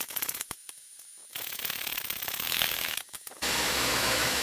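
A hand hacksaw cuts steel held in a vise in two spells of rapid rasping clicks. About three and a half seconds in, a 2x72 belt grinder starts grinding steel with a steady loud hiss over a low hum.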